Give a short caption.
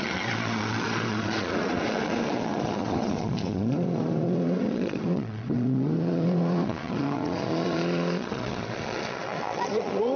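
Rally car engine on a gravel forest stage, revving hard and climbing in pitch through several gear changes.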